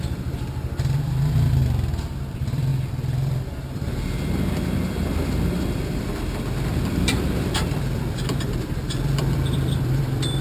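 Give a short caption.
A Chevrolet S10 Blazer's engine running at low revs as the truck crawls up a rutted dirt trail, with small rises in revs and scattered knocks and rattles from the body.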